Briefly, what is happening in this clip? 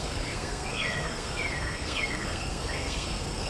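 Forest ambience: a steady high insect drone.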